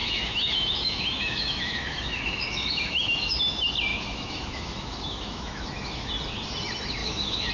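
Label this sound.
bird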